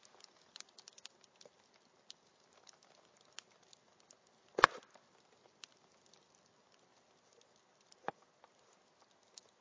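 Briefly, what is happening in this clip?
Light, scattered taps and clicks of hand tools on a workpiece.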